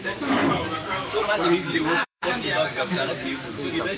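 Several people talking at once, indistinct overlapping chatter with no single clear speaker. The sound drops out completely for a split second a little past two seconds in.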